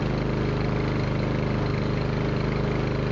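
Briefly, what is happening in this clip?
Gas walk-behind lawn mower running steadily while mowing grass, with a steady engine note.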